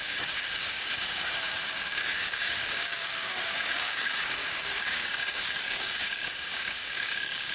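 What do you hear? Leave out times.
Benchtop belt and disc sander running steadily with a high whine while pallet wood is held against the abrasive.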